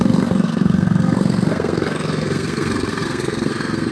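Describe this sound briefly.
Truck-mounted hydraulic borewell drilling rig running steadily.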